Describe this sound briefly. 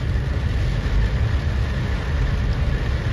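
Heavy rain pounding on a moving car's roof and windscreen, heard from inside the cabin, over a loud, steady low rumble of the car on the waterlogged road.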